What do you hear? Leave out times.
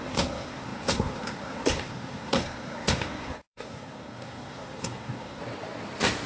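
A machete chopping through brush and dry stalks.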